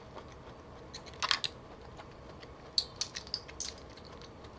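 Sharp clicks of cockle shells knocking together as they are picked from the plate: a short cluster about one and a half seconds in, then a quicker run of clicks a second later.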